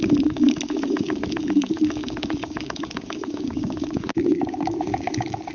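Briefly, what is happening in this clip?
Water gurgling and bubbling, muffled as heard through an underwater camera housing, over a steady low rumble. It breaks off and changes abruptly a few times.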